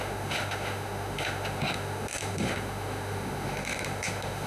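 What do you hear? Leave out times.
Hot glue gun's trigger mechanism clicking irregularly as glue is squeezed out.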